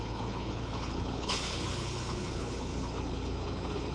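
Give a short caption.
Engine of a 1996 Nova Bus RTS transit bus, heard from inside: a steady idle with a high whine.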